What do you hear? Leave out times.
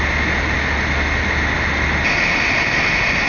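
Topton N9N mini PC's cooling fan running.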